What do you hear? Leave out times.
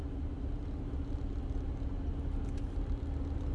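Running van heard from inside the cabin.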